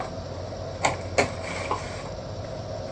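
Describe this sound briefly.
Scattered light clicks and knocks of small plastic power adapters and their cardboard box being handled and set down on a wooden table, a handful of separate sharp clicks over a faint steady hum.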